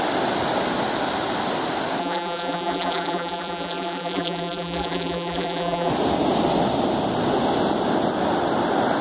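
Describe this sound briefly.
Sea surf breaking close by and foam washing over the sand: a steady rush of water that swells and eases as the waves come in.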